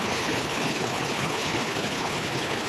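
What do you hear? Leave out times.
Water of a rocky stream and small waterfall rushing and splashing over stones, a steady even rush.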